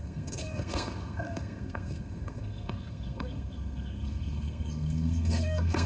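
Tennis ball struck hard with a racket, twice, about five seconds apart; the second hit is a serve. Between the hits come a few light taps of the ball bounced on the hard court before the serve.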